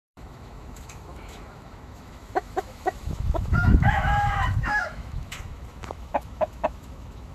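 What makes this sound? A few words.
rooster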